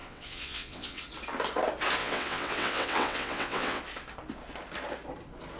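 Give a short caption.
Thin plastic shopping bag rustling and crinkling in irregular bursts as it is handled and unpacked.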